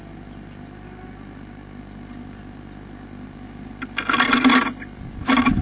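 Two loud bursts of scratching and scrabbling on the wooden nest box, about a second apart, over a steady low hum.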